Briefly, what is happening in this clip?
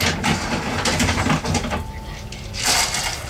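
Handling noises.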